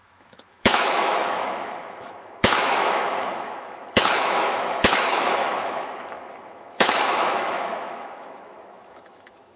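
Five handgun shots fired one at a time at uneven intervals over about six seconds. Each is a sharp crack followed by a long echo that fades over a second or more; the fourth comes quickly after the third.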